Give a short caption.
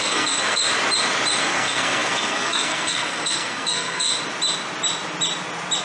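Palm squirrel giving its alarm-like chirping call.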